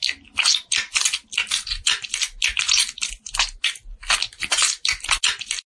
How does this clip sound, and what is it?
Squelching Noises
Made with soap.
squish, wet, squelch, slime, sticky